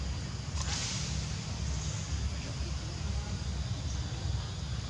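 Outdoor background: a steady low rumble, with a brief rustling hiss about a second in.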